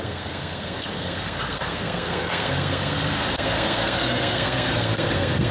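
Steady low machine hum, with a few light metallic clicks of hand tools and parts at the engine's crankshaft pulley and a quick run of clicks near the end.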